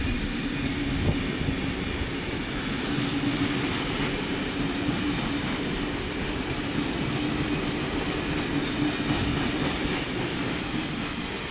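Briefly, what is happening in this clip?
NSWGR 59 class steam locomotive 5917 approaching and passing with its train: a steady hiss of steam.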